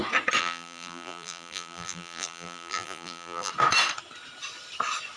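Small scattered clicks and mouth smacks of a child chewing fried chicken, then a loud, brief crinkle of a plastic snack packet being handled about three and a half seconds in.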